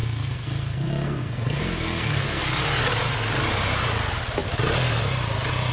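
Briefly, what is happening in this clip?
Husqvarna dual-sport motorcycle engine revving up and down in short throttle blips as the bike works through a rocky creek crossing, with water splashing and rocks clattering under the wheels.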